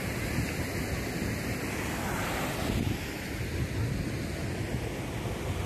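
Steady rush of river water over rocky rapids, mixed with wind buffeting the phone's microphone.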